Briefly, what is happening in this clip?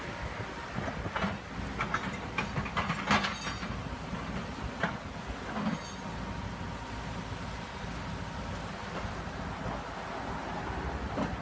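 Hitachi Zaxis tracked excavator's diesel engine running steadily, with irregular clattering knocks and cracks as its bucket grabs and drags flood debris of branches, logs and stones. The river rushes underneath.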